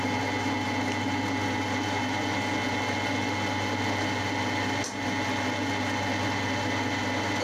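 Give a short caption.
Milling machine running steadily, its 60-degree dovetail cutter taking a continuous cut along a lathe saddle casting, with a steady hum and whine.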